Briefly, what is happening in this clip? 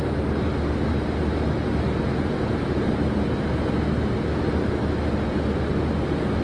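Steady drone of factory machinery: an even noise with a strong low hum underneath.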